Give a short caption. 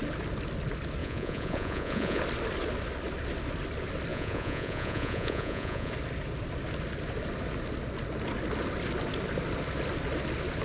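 Rushing, churning water of a dam tailrace running fast past a rocky bank, swollen by heavy flood releases through the dam.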